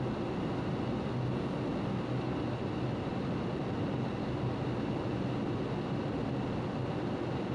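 Steady faint hiss of room tone with a low hum, unchanging throughout, with no distinct sounds.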